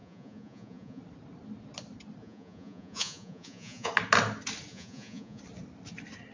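Pair of scissors: a click as they are taken up, then a quick cluster of snips about four seconds in, trimming the excess sticky-backed velvet hanging over the book's edge.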